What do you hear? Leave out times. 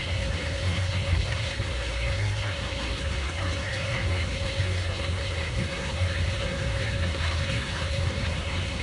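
Pool fountain jet arcing water into the pool, a steady splashing trickle, with a faint steady hum underneath.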